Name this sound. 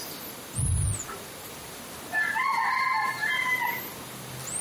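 rooster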